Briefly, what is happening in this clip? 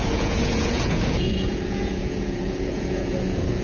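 Motor vehicle engines running with road noise, with no speech.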